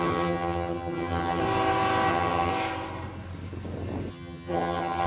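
Canadian National freight locomotive's air horn sounding for the level crossing ahead: one long blast, then a second blast starting near the end, over the steady low rumble of the approaching train.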